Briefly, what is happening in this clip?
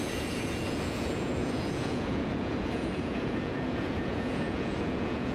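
Freight train of enclosed autorack cars rolling past at close range: a steady rumble of wheels on rail.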